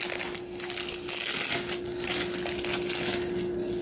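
Plastic cheese packaging crinkling as it is handled, in a few short rustles, the loudest about half a second and one and a half seconds in.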